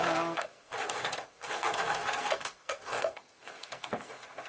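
Frister Rossmann electric sewing machine stitching through leatherette, stopping about half a second in, then run in two short bursts. A few sharp clicks and knocks follow.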